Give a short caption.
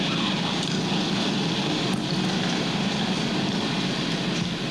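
Steady car engine and road noise inside a moving car, heard through the playback of a videotaped drive.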